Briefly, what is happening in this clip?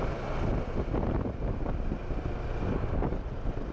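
Kawasaki Versys 650's parallel-twin engine pulling away and accelerating.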